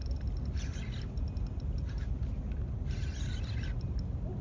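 Spinning fishing reel ticking rapidly, with two short spells of whirring about a second in and three seconds in, as a hooked channel catfish pulls against the bent rod. A low steady rumble runs underneath.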